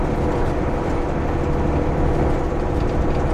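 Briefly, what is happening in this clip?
Semi truck cruising at highway speed, heard from inside the cab: a steady diesel engine drone under constant road and tyre noise.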